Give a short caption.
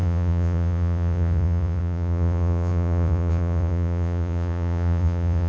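MGF race car's engine heard from inside the cabin under hard driving on track, holding a steady high-revving note for long stretches.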